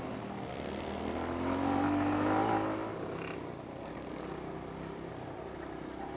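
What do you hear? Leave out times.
Dirt bike engine running under load on the trail, its revs climbing and dropping again and again with the throttle.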